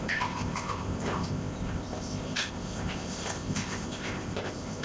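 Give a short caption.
Kitchen clatter: a metal ladle and utensils clinking against metal pots and ramen bowls in many short, sharp clinks, over a steady low hum of the stove and kitchen.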